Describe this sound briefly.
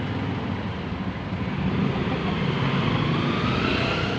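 A motor vehicle's engine running steadily.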